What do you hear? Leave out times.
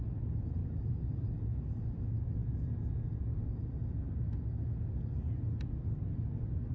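Steady low rumble of jet engines and airflow inside an airliner cabin, heard while the aircraft descends on final approach.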